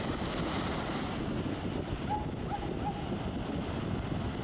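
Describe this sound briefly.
Ocean surf breaking on the shore, with wind buffeting the microphone.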